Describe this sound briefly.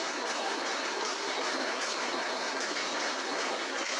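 Steady machine-like background noise with a faint high whine, broken by a few light clicks.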